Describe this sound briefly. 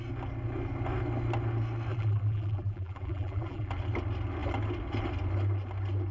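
ATV engine running under way on a dirt trail, its note dropping and rising several times with the throttle, over a steady clatter and knocking from the rough ground.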